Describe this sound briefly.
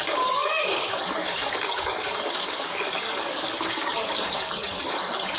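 Small tiered garden fountain running: a thin stream of water falling from a jug spout into a small basin and spilling into a larger basin below, a steady trickle and splash.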